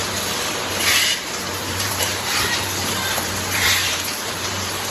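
Egg carton labeling machine running: a steady hum from its conveyor's geared motor over an even mechanical hiss, with a brief hissing swell about a second in and another near four seconds.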